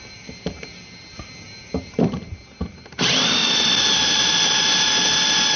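Cordless 20-volt drill/driver running steadily for about three seconds from a little past halfway, driving in a screw. Before it come a few light clicks and taps of handling.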